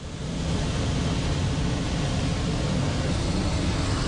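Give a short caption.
Hot air balloon's propane burner firing.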